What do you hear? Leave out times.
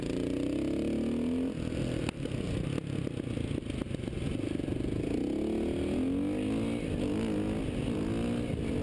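Motorcycle engine heard from on board, running hard round a tight track: the revs climb in repeated rising sweeps and fall back between them, over a constant rush of noise.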